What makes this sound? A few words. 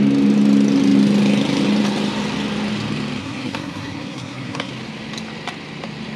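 vehicle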